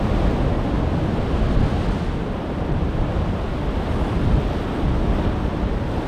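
Sea surf washing against the rocks and wind blowing across the microphone: a steady rushing noise, heaviest in the low end.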